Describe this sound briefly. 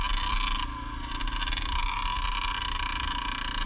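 Dirt bike engines running along a gravel road, with wind rumble on the microphone.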